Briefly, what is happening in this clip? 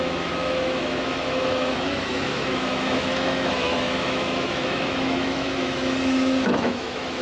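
Volvo 220E tracked excavator's diesel engine running steadily as it digs and swings, with occasional sharp knocks and clatter from the bucket and debris.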